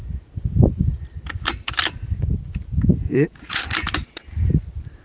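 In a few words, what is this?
rifle bolt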